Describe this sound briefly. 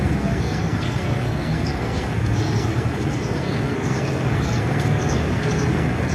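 Outdoor street ambience: a steady low rumble of city noise.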